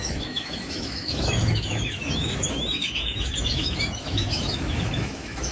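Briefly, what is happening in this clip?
European goldfinches twittering and chirping while they bathe in a shallow water dish, with repeated wing-fluttering and splashing in the water.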